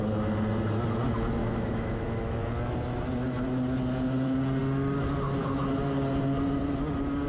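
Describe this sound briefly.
Rotax 125cc two-stroke kart engine heard onboard at racing speed, its pitch climbing as it accelerates and falling as it slows into corners, several times over. Other karts' engines run close by at different pitches.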